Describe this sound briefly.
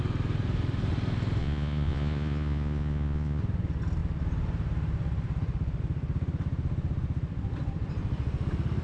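Motorcycle engine running steadily while being ridden, a continuous low engine rumble.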